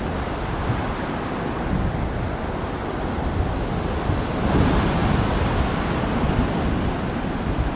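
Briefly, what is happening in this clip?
Small ocean waves breaking and washing up a flat sandy beach: a steady surf wash that swells louder a few times as waves break and the foam runs up the sand.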